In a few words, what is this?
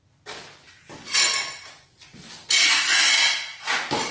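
scraping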